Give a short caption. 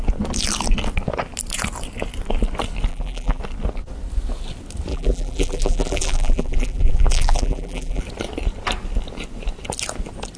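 Close-miked chewing of chocolate treats, steady crunching with wet mouth clicks.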